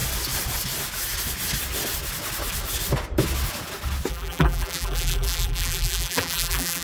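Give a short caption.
Sandpaper on a hand sanding pad rubbing over the painted front wing and bonnet of an Audi A6 4F in steady back-and-forth strokes, scuffing off damaged clear coat.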